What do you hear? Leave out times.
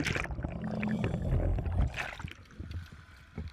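Action camera on a landing-net handle plunging into lake water.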